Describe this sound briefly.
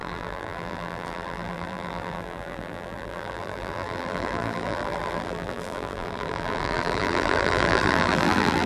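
Diesel engine of a semi-trailer tractor unit running without a trailer as it pulls through a turn and drives past.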